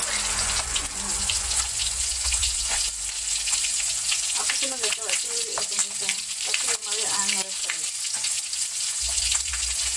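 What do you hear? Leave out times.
Stone pestle (ulekan) crushing and grinding raw chillies, shallots and salt against a stone mortar (cobek) for sambal terasi. It makes a steady, dense crackling and scraping.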